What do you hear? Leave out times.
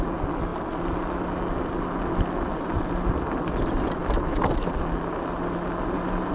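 A motor vehicle running steadily on the move, a constant engine drone with road noise, broken by a few brief knocks or rattles.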